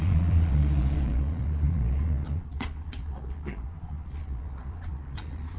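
A low rumble that fades out about two and a half seconds in, followed by a few light clicks and taps.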